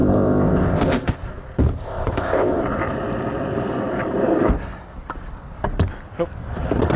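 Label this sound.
scooter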